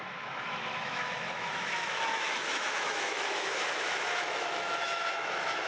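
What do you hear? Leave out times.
Boeing 777-200's twin GE90 turbofan engines at takeoff thrust as the airliner lifts off and climbs past.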